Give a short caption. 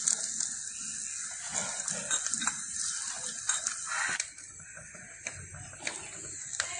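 Hot oil sizzling in a tiny clay pot as curry leaves are added and stirred, with many sharp crackling pops.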